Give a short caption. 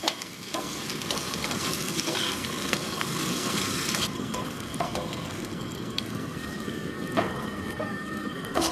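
Thin seasoned steaks sizzling in hot oil in a stainless steel frying pan.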